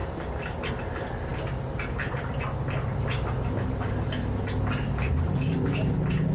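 A low steady hum that grows louder and a little higher about four and a half seconds in, with scattered faint clicks and ticks over it.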